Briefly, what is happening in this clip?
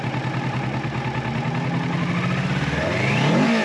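2020 Kawasaki Ninja 650's parallel-twin engine idling in neutral.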